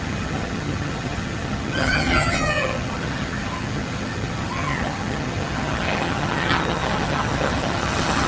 collab-20220510 Benzinera Cars Humans Nice Simple
Urban Ambience Recording in collab with La Guineueta High School, Barcelona, April-May 2022. Using a Zoom H-1 Recorder.
Simple, Humans, Nice